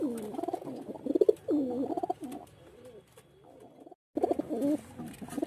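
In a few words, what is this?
pigeon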